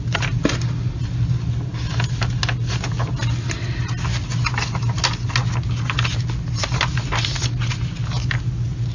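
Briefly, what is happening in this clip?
Paper pages of a handmade junk journal being turned and handled.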